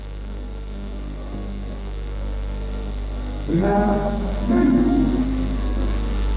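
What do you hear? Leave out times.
Steady low electrical mains hum that grows slowly louder.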